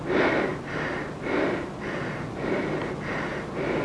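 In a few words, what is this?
breathing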